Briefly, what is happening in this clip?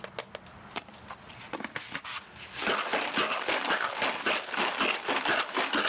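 Cast 9mm bullets rattling inside a plastic tub of powder coat as it is shaken hard by hand to coat them.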